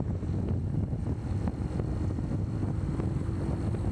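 Motorcycle engine running steadily while riding, with wind rumbling on the microphone; a faint steady hum joins about a second in.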